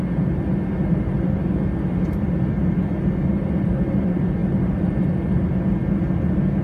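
Airbus A320 jet engines at ground idle heard inside the passenger cabin: a steady low hum with a faint high whine, unchanging throughout.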